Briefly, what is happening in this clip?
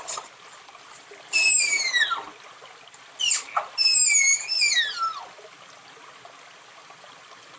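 Tapir whistling calls.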